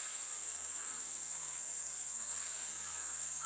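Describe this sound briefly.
A steady, high-pitched chorus of insects with no break.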